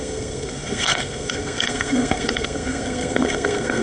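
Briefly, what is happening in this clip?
Low steady hum of a bow-mounted electric trolling motor.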